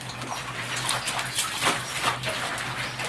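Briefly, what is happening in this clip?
Water splashing and sloshing in basins as salted napa cabbage halves are rinsed by hand, dunked and lifted out dripping.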